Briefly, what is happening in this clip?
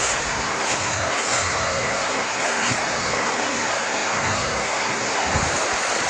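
Steady rush of a shallow river flowing over stones.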